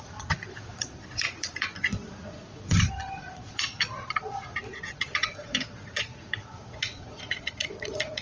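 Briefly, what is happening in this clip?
Small clicks and taps of plastic and metal parts as an opened cordless hair trimmer is handled and its circuit board fitted back into the plastic housing.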